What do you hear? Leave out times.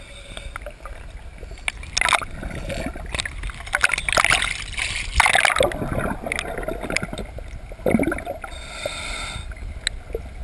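Sea water sloshing and splashing at the surface around a camera that dips in and out of the waves, with scattered sharp clicks and pops and several louder splashing surges.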